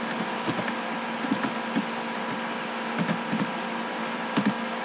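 Computer keyboard being typed on, slow irregular key clicks a few at a time, over a steady faint electrical hum.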